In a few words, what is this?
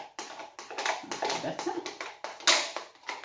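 plastic cup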